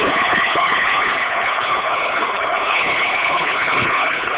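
Heavy diesel engine of a tractor wading deep through a river, running steadily under load while black exhaust smoke pours out.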